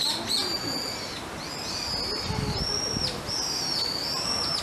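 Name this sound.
animal call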